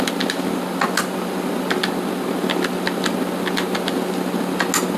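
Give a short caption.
Keys of a desktop calculator being pressed in irregular runs of light clicks, as a column of bill amounts is added up.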